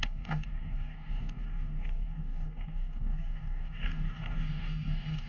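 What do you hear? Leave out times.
Steady low rumble of wind buffeting and pavement vibration on a camera riding along a paved path, with scattered light clicks and knocks from bumps in the surface and two brief stretches of extra hiss.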